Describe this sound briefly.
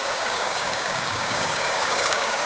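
Shallow river running steadily over stones and gravel.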